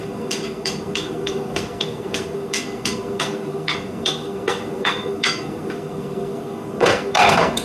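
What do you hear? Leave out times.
A spoon knocking and scraping chopped boiled eggs out of a small bowl into a large mixing bowl.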